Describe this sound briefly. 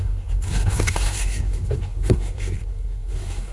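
Woven fabric being handled and rustled on a sewing-machine table.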